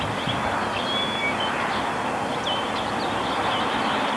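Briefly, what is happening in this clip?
A dawn chorus of small birds: short, high chirps and whistles scattered throughout over a steady outdoor hiss.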